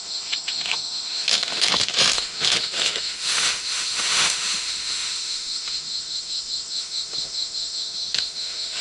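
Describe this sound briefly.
Steady chorus of forest insects, a fast pulsing trill. Over it come short rustles, clicks and knocks from hands working through leaves and wet mud, a few of them much louder.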